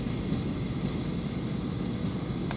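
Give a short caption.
Steady roar of an airliner's engines and airflow heard from inside the passenger cabin during the landing approach, with faint, steady whining tones above the roar.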